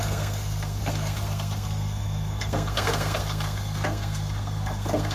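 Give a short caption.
Dump truck's heavy diesel engine running steadily with a low, even pulse as the tipper body lifts.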